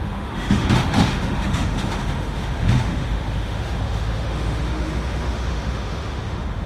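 City street traffic, led by a heavy truck's engine rumbling low and steady as it drives past. A few short, sharp noises break in about half a second in and again about two and a half seconds in.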